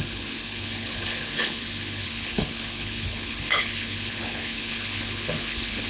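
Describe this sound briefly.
Onion slices being set down one by one in a stainless steel skillet.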